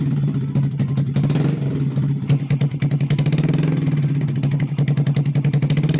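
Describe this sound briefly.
Honda Revo Fit's single-cylinder four-stroke engine running through a newly fitted SC Project-replica slip-on silencer, loud ("kenceng banget"). It idles with a fast, steady exhaust beat, and the throttle is blipped several times, each rev swelling and falling back to idle.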